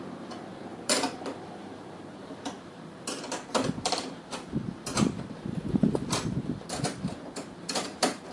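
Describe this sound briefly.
Small metal spanner tightening nuts on slotted steel angle plates bolted to the back of a TV: irregular sharp metallic clicks and clinks, some in quick runs.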